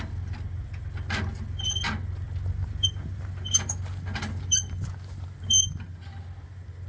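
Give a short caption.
Metal clicks and clanks, some with a short ring, as a trailer's hitch coupling head is worked and rattled against a car's tow ball, over a steady low hum. The coupling will not latch because the Australian-spec tow ball does not fit the European coupling.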